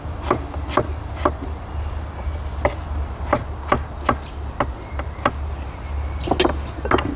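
Chef's knife slicing strawberries on a wooden cutting board: sharp knocks of the blade hitting the board, about two a second, with a short pause partway through. Near the end come a few rougher, longer scrapes.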